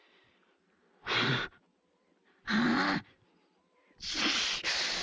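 An actress's harsh, rasping demon breathing: a string of hoarse breaths a second or so apart, the third carrying a low voiced groan and the last one the longest.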